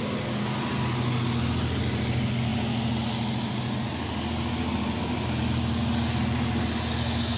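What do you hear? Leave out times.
Diesel locomotive engine running steadily with a low, even hum, over the rumble and rattle of a passenger train moving along the rails.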